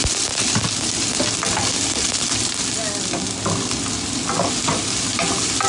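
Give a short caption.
Sliced onion, garlic and spring onion sizzling in hot olive oil in a frying pan, stirred with a wooden spoon that clicks and scrapes against the pan.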